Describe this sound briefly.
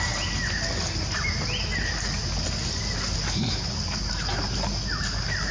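Steady high-pitched insect drone.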